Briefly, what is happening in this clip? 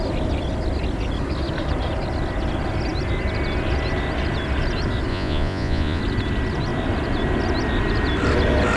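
Jet noise from Airbus A330 airliners climbing out overhead, a steady distant rumble.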